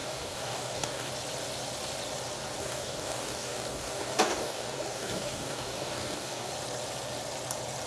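Steady sizzling and bubbling of food cooking in pots on a stovetop. A single sharp knock of a utensil against a pot about four and a half seconds in.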